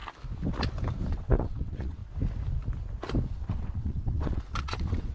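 Hiking footsteps crunching on a rocky dirt trail, at an irregular pace. A steady low rumble of wind buffets the microphone throughout.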